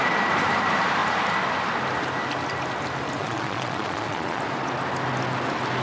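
Shallow brook water running over stones and silt, a steady watery rush that dips a little in the middle and grows louder again near the end.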